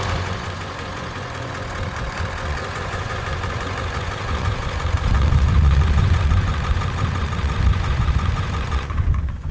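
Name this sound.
engine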